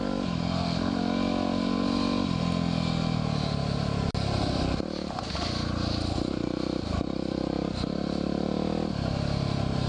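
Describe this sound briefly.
2010 Yamaha WR250R dual-sport motorcycle's single-cylinder four-stroke engine, under way, its revs rising and falling over and over as the throttle is worked.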